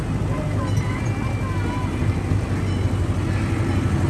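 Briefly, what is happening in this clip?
Park miniature train running with a steady low rumble and hum, heard from on board an open carriage.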